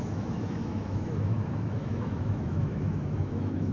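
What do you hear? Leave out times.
City street traffic noise: a steady wash of passing and idling vehicles with a low engine rumble, mixed with indistinct voices.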